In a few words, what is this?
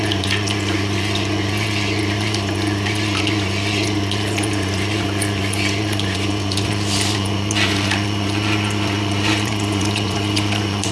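sharpening machine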